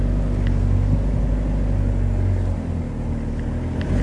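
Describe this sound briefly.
Toyota Hilux SR5's 2.8-litre diesel engine pulling slowly in four-wheel-drive low range, first gear, over loose rutted dirt, its engine speed rising and falling as it goes.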